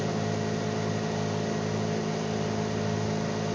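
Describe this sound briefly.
Outboard motor on a small boat running steadily at high speed.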